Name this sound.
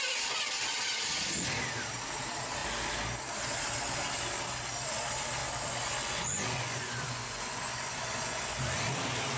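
V8 engine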